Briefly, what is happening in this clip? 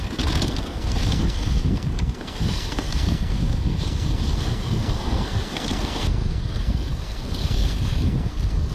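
Wind buffeting the microphone in gusts, over the wash of sea waves breaking against the concrete tetrapods of a breakwater.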